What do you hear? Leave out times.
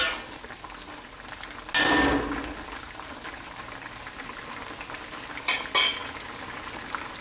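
Tofu and eggplant simmering in broth in a metal wok, a steady hiss, while a metal spatula stirs and clacks against the wok several times.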